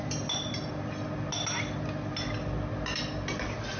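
A metal spoon clinking and scraping against a stainless-steel pot as dried fish is tipped in and stirred: a scattered series of sharp clinks, some with a short metallic ring, over a steady low hum.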